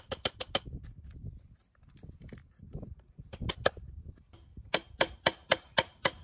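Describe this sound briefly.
Wood chisel cutting a notch out of a softwood railway sleeper: runs of quick, evenly spaced sharp strikes.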